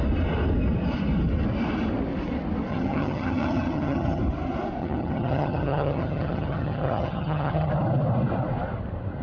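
Jet engines of a twin-engine F-15 Strike Eagle-type fighter flying over on approach, a loud steady rushing noise that eases slightly near the end.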